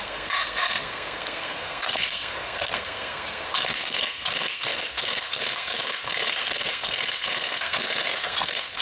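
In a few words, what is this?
hand tools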